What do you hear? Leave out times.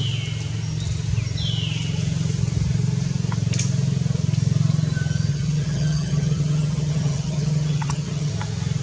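A steady low engine drone.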